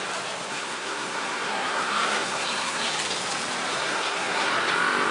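Busy street ambience: passing motor traffic with indistinct voices, and a few sharp metal clinks from wok cooking at a street-food stall.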